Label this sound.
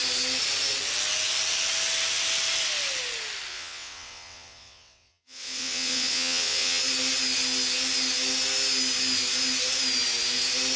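angle grinder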